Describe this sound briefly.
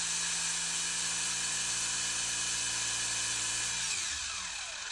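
Stock brushless RC motor in a 1/10 buggy spinning the drivetrain and tires at full throttle on the bench, a steady multi-tone whine, with its mechanical timing set at 30 degrees.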